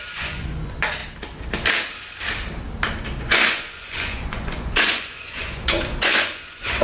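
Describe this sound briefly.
Cordless drill/driver spinning out the front pump bolts of a Ford AOD automatic transmission one after another.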